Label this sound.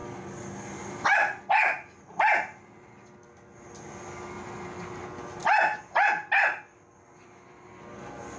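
dog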